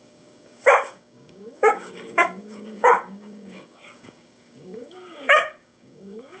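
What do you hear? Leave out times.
Husky giving about six short, sharp play barks, several of them in a quick run, with a low, drawn-out growling wail rising and falling underneath between the barks.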